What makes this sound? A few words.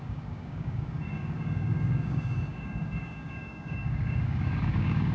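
train horn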